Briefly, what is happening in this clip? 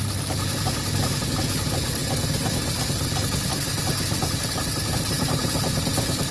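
Metal lathe running steadily with a hex nut spinning in its three-jaw chuck while a cutting tool chamfers the inside of the nut's bore.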